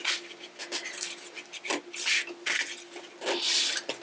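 Natural rattan reed weavers rubbing and scraping against the spokes as they are pushed down by hand to tighten the weave of a basket: a string of short, irregular scrapes, the longest near the end.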